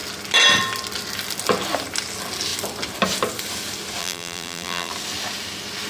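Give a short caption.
Spatula stirring and scraping coarsely crushed roasted nuts and mashed dates around a frying pan.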